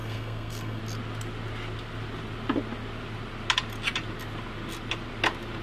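Light metallic clicks of a hand tool working on a car battery terminal as the battery is being taken out, about three a second, with several sharper clicks between about two and a half and five and a half seconds in, over a steady low hum.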